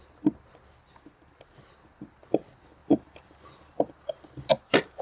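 Irregular light clicks and knocks, a handful over a few seconds, as a solar flood light's plastic mounting bracket and a screwdriver are worked against the wooden siding while the light is being fastened up. The sharpest knocks come near the end.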